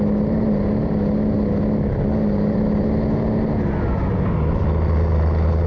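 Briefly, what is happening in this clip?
MAN LE280B 4x4 truck's diesel engine running steadily under way, with tyre and road rumble.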